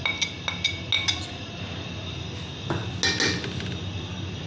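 Kitchenware clinking with a short ringing tone, as spice powder is knocked out of a small glass bowl into a pan: a quick run of about six taps in the first second and a half, then two louder clinks a little past three seconds in.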